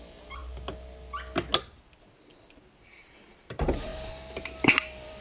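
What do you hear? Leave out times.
Plastic clicks and knocks from door trim and the window switch panel being handled.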